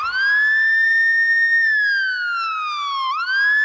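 Police car siren wailing: the pitch sweeps up quickly, holds, slides slowly back down, and sweeps up again about three seconds in.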